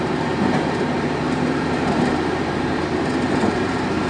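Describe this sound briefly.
Single-car diesel railcar running along the line, its engine and wheels on the rails giving a steady drone.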